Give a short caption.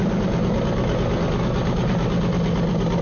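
Semi-truck's diesel engine running steadily while hauling a heavy lowboy load.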